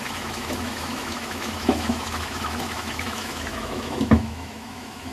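Chicken, tomato and potato curry simmering and bubbling in an open pot, with a small knock about one and a half seconds in. About four seconds in, a glass lid clinks down onto the pot, and the simmering is quieter after that.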